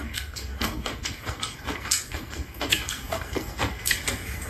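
Close-up eating sounds from two people having soup: irregular wet slurping and chewing, with light clicks of spoons and chopsticks against bowls.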